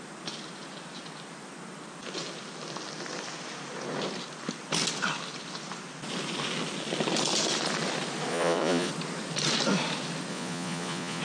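Mountain bike on a dirt trail: two sharp knocks about five seconds apart, the second the louder, with a rushing noise swelling between them.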